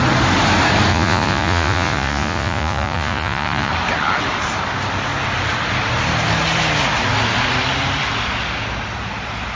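Road traffic passing on a wet, slushy road: tyre hiss with a low engine rumble, swelling about a second in and again near the end.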